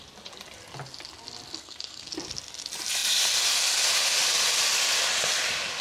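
Pork ribs browning with a faint sizzle in a clay cazuela. About two and a half seconds in, a sudden loud hiss and sizzle as water mixed with ground allspice, cloves and salt is poured from a molcajete onto the hot meat. The hiss eases off near the end.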